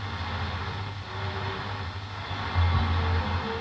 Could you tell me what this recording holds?
tube radio shortwave longwave noise interference hiss faint broadcast 2
Another faint broadcast signal with interference and some hiss, captured on an old tube radio with a long antenna.